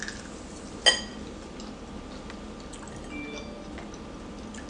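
A utensil clinks once against a dish about a second in, with a short ringing tail. A few softer ticks and taps of tableware come before and after it, over a faint steady hum.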